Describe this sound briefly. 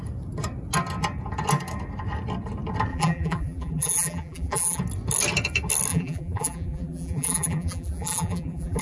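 Socket ratchet wrench clicking in repeated strokes as it tightens the nut on a mower-deck pulley.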